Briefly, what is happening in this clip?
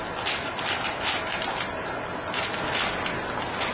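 A dog eating dry kibble from a slow-feeder bowl with a raised centre post. It makes quick, irregular crunches and clicks as the kibble is chewed and knocked against the bowl.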